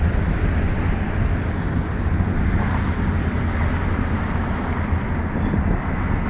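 Steady low rumble of wind buffeting the microphone over open water, with a few faint ticks about five seconds in.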